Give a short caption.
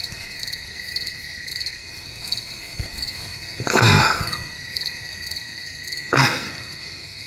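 Crickets chirping steadily, with a handful of short scraping thuds of a shovel cutting into earth.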